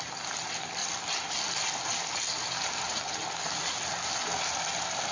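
Onions and ginger-garlic paste sizzling steadily in hot oil in a kadai, stirred with a wooden spatula.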